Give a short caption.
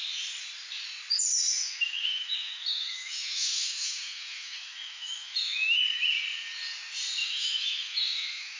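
Forest ambience.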